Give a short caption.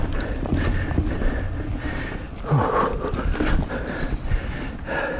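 Mountain bike rolling fast over dirt singletrack: tyres on dirt and the frame and drivetrain rattling, with frequent knocks over bumps and roots, wind on the camera microphone, and the rider breathing hard.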